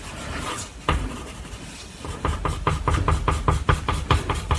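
Colored pencil scratching faintly on drawing paper: one stroke about a second in, then a quick run of short back-and-forth shading strokes, about six a second.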